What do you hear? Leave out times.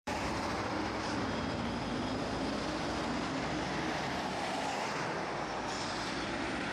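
Trams and car traffic passing on a busy city street: steady road noise of tyres and engines, with the low running sound of the passing trams.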